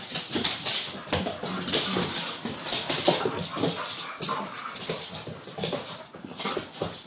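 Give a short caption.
Two dogs play-fighting, whining and yipping amid quick, scrappy bursts of scuffling noise.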